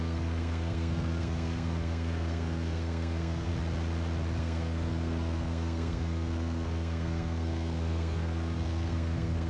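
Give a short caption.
Cessna 172's piston engine and propeller in cruise flight: a steady, even drone with a constant rush of air over it.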